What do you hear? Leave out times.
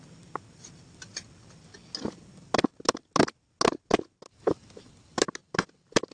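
Hammer driving a nail through a flattened tin drink can on a stone slab, punching holes to turn the sheet into a grater.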